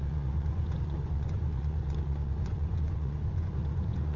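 A car driving along, with a steady low rumble of engine and road noise.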